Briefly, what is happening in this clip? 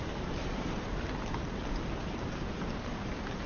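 Rain falling steadily, an even wash of noise with scattered individual drops ticking through it.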